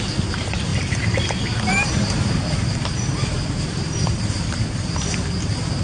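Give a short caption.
Outdoor forest ambience: a steady high-pitched drone.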